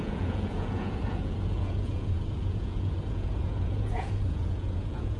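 Steady low rumble of a jet airliner's engines as it moves along the runway, with faint voices near the end.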